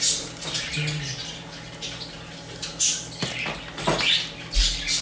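A plastic lid being pressed and snapped onto a disposable to-go cup: plastic crinkling with several sharp clicks, the loudest one near the end.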